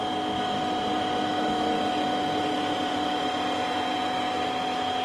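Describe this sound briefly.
Electric motors of a level crossing's barrier drive whining as the booms are raised.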